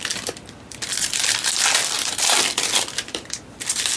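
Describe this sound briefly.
Trading cards being handled on a table.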